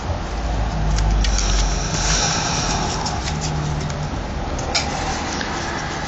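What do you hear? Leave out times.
A strip of paper creased into triangles being folded and unfolded by hand.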